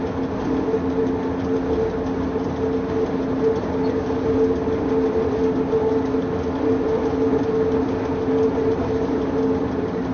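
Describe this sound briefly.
Pilatus Railway electric rack railcar running downhill on its cog track, heard from inside the car: a steady rumble and running noise with two held humming tones throughout.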